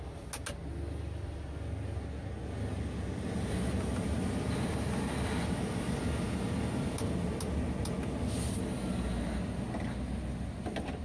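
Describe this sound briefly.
Scania R truck cab with the diesel engine idling as a low rumble.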